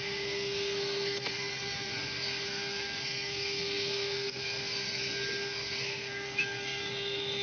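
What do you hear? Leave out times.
CNC router spindle running at a steady pitch while its bit drills a row of holes into an acrylic sheet, the cutting noise rising and falling as the bit plunges and moves on.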